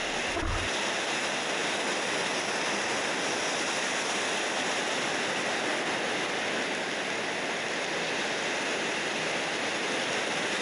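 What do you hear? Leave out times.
Steady rushing of ocean surf and moving water, swelling and easing slowly.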